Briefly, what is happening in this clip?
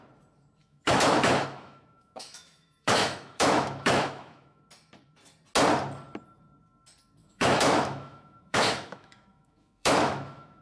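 9mm semi-automatic pistol shots, a Glock 19 Gen 4 firing, cracking one after another at uneven intervals, each with a brief echoing tail. There are more shots than a single five-round string, so other guns on the range are likely mixed in.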